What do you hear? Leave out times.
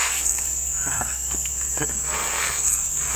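Steady high-pitched insect chorus.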